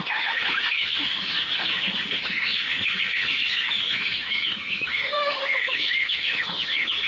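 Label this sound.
duckling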